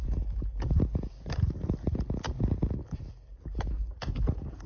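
Footsteps through dry grass over rough lava rock, an irregular run of knocks and rustles, with a steady low rumble of wind buffeting the microphone.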